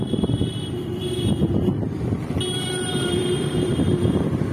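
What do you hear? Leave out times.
Road traffic noise: engines and tyres rumble steadily while vehicle horns honk again and again.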